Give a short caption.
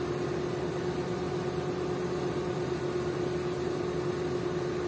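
XCMG 50-ton mobile crane's diesel engine running steadily, with a constant whine held over the engine note.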